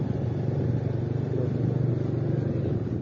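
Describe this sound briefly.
Motorcycle engine running steadily close by, a constant low hum over the general bustle of a busy street.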